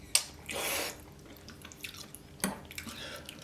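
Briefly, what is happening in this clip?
Close-miked wet eating of creamy fettuccine carbonara: loud noodle slurps and smacking chews at irregular intervals, with a few sharp clicks of a fork on the plate.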